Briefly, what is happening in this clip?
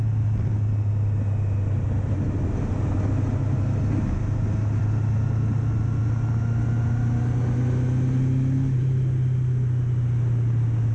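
Kawasaki Z750 inline-four engine running while the motorcycle is ridden.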